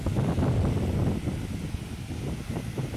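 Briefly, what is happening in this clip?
Wind gusting across a phone's microphone in loud, uneven rushes, with ocean surf breaking on the beach underneath.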